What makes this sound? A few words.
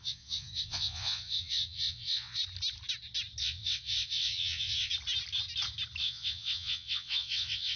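animal chorus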